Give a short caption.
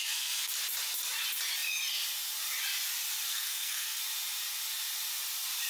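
Steady hissing workshop noise with scattered clicks and knocks and nothing deep in it.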